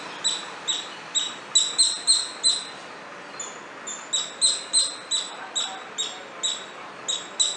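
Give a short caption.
Palm squirrel giving its alarm-like chirping call.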